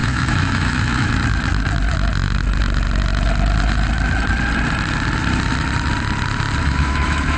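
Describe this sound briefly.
Go-kart motor running on track, its pitch rising and falling again and again as the kart speeds up and slows, over a steady low rumble and rattle.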